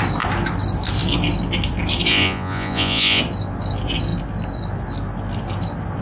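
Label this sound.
cricket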